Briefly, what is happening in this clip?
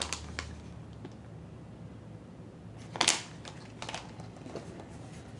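Candy-kit packaging being handled: plastic pouches crinkling and cardboard boxes clacking and sliding as they are picked up and set aside.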